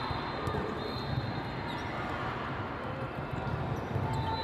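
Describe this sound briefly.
Indoor volleyball play: balls being hit and bouncing on a court floor, and many short, high sneaker squeaks, over a steady hubbub of players' and spectators' voices.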